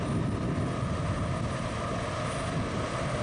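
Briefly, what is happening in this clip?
Claas Lexion 650 combine harvester working under load, picking up and threshing a ryegrass windrow: a steady, even drone of the engine and threshing gear.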